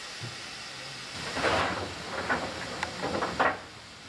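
GWR 2251 Class 0-6-0 steam locomotive hissing steam from low down by its cylinders. From about one and a half seconds in come five or six louder, irregular bursts of steam, the first the loudest.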